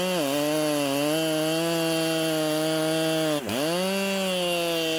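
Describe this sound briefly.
Two-stroke chainsaw running at high revs, held steady for stretches and blipped down and back up again and again.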